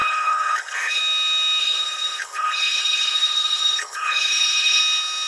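Denford Novaturn CNC lathe cutting steel: a steady high-pitched machine whine that dips briefly about every one and a half seconds.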